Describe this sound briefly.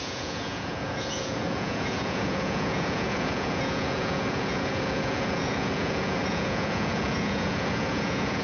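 Amtrak GE P42DC Genesis diesel locomotive running alongside, with a steady engine drone.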